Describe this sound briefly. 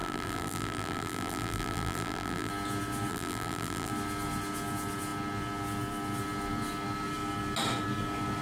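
Steady electrical mains hum, with faint scratchy rubbing of fingertips working through wet hair and over the scalp.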